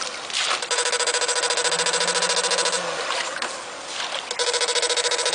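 Electric fish-shocking machine buzzing as current is switched into the water through the pole, to stun fish: two bursts of a harsh, rapidly pulsing buzz of about two seconds each, the first starting about half a second in and the second near the end.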